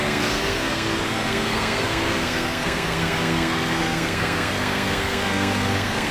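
Handheld angle grinder cutting into the steel underbody of a Tata Safari, a steady grinding.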